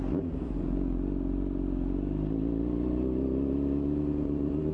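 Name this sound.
motorcycle engine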